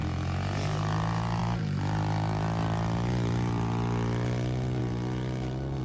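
Small motocross bike engine running hard, its pitch held fairly steady, with a brief dip a little over a second in.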